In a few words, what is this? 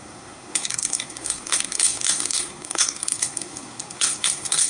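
butterfly knife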